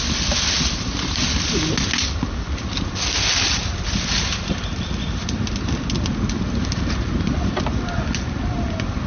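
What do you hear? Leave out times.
Dry straw and twigs rustling as they are pushed into the fire-hole of a mud stove, with the fire crackling.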